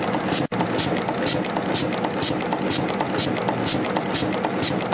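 YHM FB-210 CNC wire/strip forming machine running through its forming cycle on flat rings, a steady mechanical running noise with a hissing, clicking pulse about twice a second. The sound drops out for an instant under a second in.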